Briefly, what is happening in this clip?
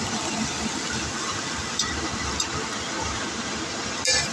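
A spatula clinking and scraping against a stainless steel pan while stir-fried noodles are tossed: scattered sharp metallic clicks.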